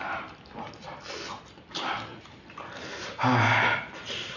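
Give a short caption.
Close-miked eating sounds of spicy fried rice with raw chillies eaten by hand: wet chewing, lip smacks and mouth clicks.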